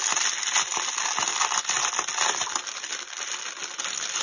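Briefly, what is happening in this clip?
Plastic packaging of a strip of small bags of diamond painting crystal drills crinkling and crackling continuously as it is handled.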